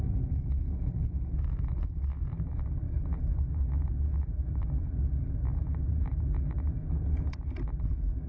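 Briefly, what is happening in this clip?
Steady low wind and road rumble on a handlebar-mounted camera's microphone while a bicycle rides along a paved street, with scattered clicks and rattles from the bike and mount.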